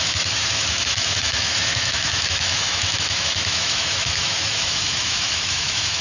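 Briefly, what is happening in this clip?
HO-gauge model train rolling along the track: wheels running on the rails with a dense, rapid clicking over a steady low hum.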